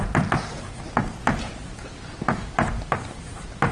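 Chalk writing on a blackboard: about nine sharp, irregularly spaced taps as the chalk strikes the board stroke by stroke.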